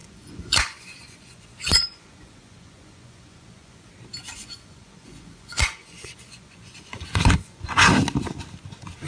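Zippo lighter's hinged metal lid snapping shut and flipped open: three sharp metallic clacks, the second with a short ring. Near the end comes a softer clatter and rustle of handling.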